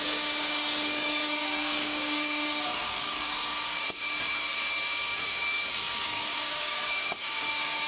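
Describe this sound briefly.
CNC drilling and milling center for furniture panels running: a steady, loud machine whine with hiss as the head works the board.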